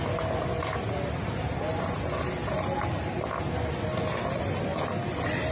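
Steady, high-pitched chirring of crickets, with a few soft clicks and taps as chili pieces are dropped onto a stone mortar.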